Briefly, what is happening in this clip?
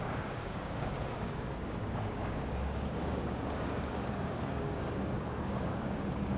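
Steady rush of water around boats moving through the channel, with a low engine hum underneath.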